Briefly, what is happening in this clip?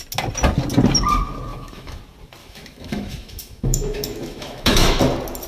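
A flat's front door being opened and shut.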